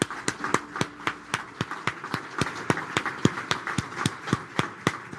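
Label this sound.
applause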